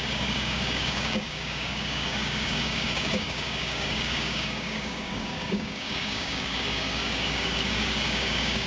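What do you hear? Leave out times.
Scania N230UB bus heard from inside the passenger saloon: its diesel engine runs steadily with a constant low drone, along with rattles from the body and a few short knocks.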